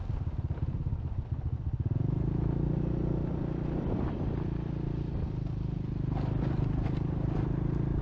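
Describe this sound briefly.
Small motorcycle engine running steadily while riding, with rattle and road noise.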